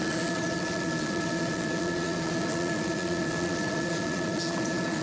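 Steady electrical hum made of several constant tones, unchanging throughout.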